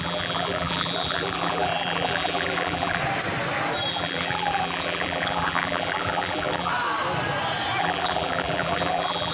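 Busy indoor volleyball hall: many voices talking over each other, with volleyballs being hit and bouncing on the courts and short high sneaker squeaks on the sport-court floor.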